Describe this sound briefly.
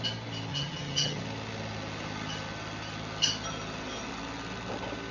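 Neato Botvac robot vacuum running: the steady hum of its suction fan and brush motor, with a few sharp clicks.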